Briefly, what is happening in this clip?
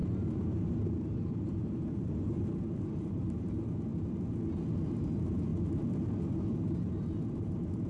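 Jet airliner's engines at takeoff power, heard from inside the passenger cabin as a loud, steady roar through the liftoff and initial climb.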